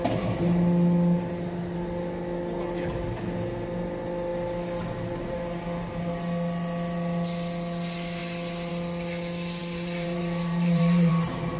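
Metal-chip briquetting press's hydraulic power unit running with a steady hum. It swells louder briefly just after the start and again near the end, each time with a sharp click.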